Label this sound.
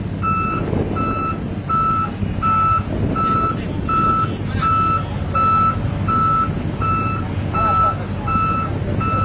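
road roller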